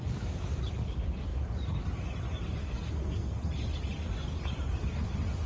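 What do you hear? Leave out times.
Outdoor background noise: a steady low rumble, with faint bird chirps now and then.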